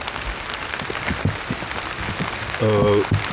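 Light rain: scattered drops ticking irregularly on fallen leaves, gear and the camera over a faint hiss. A man's short voiced sound comes about two and a half seconds in.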